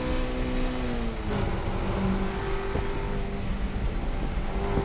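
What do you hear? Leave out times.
Honda Civic's K20 four-cylinder engine under load, heard from inside the cabin, its pitch climbing slowly through long pulls.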